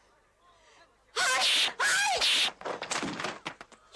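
Loud, high-pitched vocal yells: two long shouts starting about one and a half seconds in, then a choppy run of shorter sharp sounds, with another shout just at the end.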